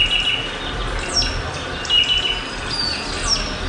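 A bird singing: a short high whistled phrase repeating about every two seconds, with quick downward-sliding calls between the phrases, over a low rumble.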